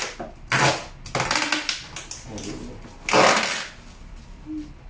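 Handling noise from packing: a few short rustling, scraping bursts, the loudest around a second in and about three and a half seconds in.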